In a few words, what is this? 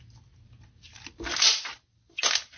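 slime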